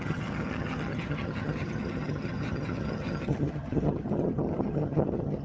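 Boat's outboard motor idling steadily, with choppy, irregular noise coming in from about three seconds in.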